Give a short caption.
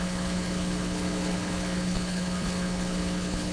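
Steady electrical mains hum, a low buzz with several higher overtones, at an even level.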